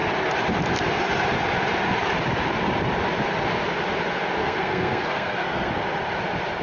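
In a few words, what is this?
freight train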